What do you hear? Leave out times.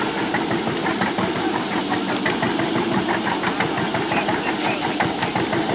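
An engine running steadily, with a rapid mechanical clatter.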